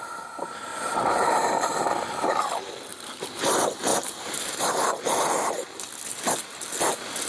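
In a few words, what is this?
hose nozzle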